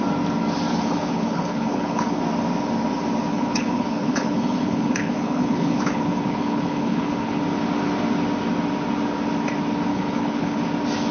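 Automatic car wash tunnel running, heard through a glass window: a steady machine hum over the hiss of spraying water, with a few sharp clicks.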